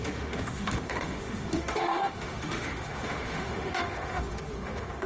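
Tomra T-90 reverse vending machine running, its conveyor carrying a rejected drink can back out of the feed chute. A cluster of knocks and rattles about two seconds in, and a single sharp click a couple of seconds later.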